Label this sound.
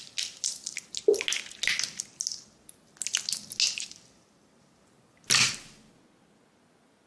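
slime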